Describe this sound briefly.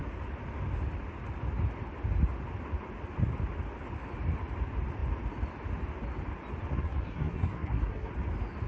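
Steady background rumble and hiss, strongest in the low end and flickering in level, with a faint steady hum.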